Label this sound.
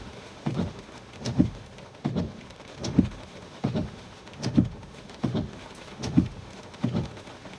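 windshield wipers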